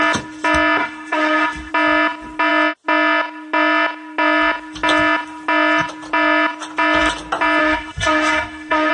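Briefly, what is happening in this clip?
iPhone timer alarm ringing.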